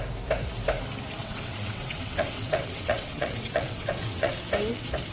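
Chicken drumsticks sizzling in mustard oil and spice paste in a nonstick frying pan as they are turned. A run of light clicks, about three a second, sounds through the middle.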